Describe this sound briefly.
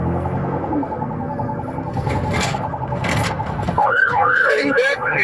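Police car siren in a rapid warble, heard from inside the pursuing patrol car.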